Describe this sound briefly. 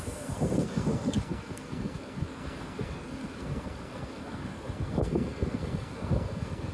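Wind buffeting the microphone in irregular gusts, heard as an uneven low rumble.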